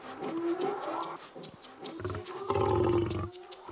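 Lions growling at each other through the bars of a gate during a first introduction of a male to a lioness: a shorter growl in the first second, then a louder, deeper growl from about two seconds in to three and a half.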